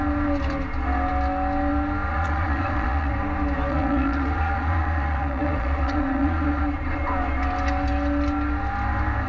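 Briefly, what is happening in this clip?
Renault Clio rally car's engine at full stage pace, heard from inside the cabin.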